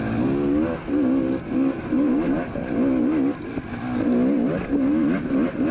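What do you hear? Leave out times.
Dirt bike engine under constant throttle changes.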